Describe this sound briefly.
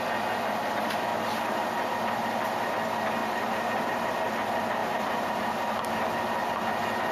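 Voest DA210 engine lathe running steadily under power, a constant mechanical hum and whine made of several steady tones.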